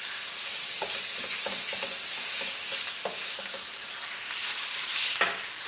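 Chicken mince and chopped onion frying with a steady sizzle in a non-stick pan while a wooden spatula stirs and scrapes through it. Several light knocks of the spatula against the pan, and a sharper knock near the end.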